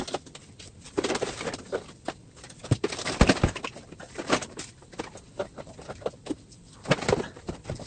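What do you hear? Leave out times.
Irregular clicks, taps and light knocks of hands and tools working inside the base of a Samsung stand-type air conditioner's indoor unit.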